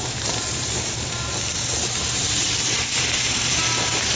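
Seasoned redfish fillet searing in a smoking-hot, lightly oiled cast iron skillet: a steady sizzle as it blackens.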